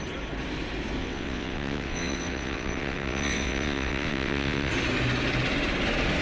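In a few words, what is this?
diesel locomotive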